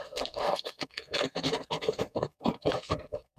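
Scissors cutting through the packing tape on a cardboard box: a run of short, irregular scratching strokes.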